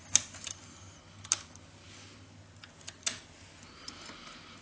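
Three faint, sharp clicks of steel tweezers tapping and catching on the small parts of a phone's earpiece speaker module as it is pried out of the middle frame, over a low steady hum.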